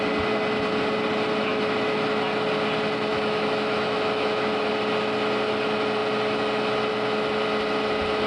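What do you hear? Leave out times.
Smeal aerial ladder truck's engine and aerial hydraulics running with a steady machine hum.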